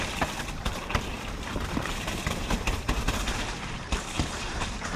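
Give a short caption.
Mountain bike riding down a slippery, muddy trail: a steady rumble of tyres on wet ground with many small knocks and rattles from the bike over bumps.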